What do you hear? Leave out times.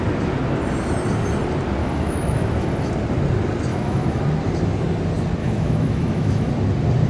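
Steady low rumble of a motor.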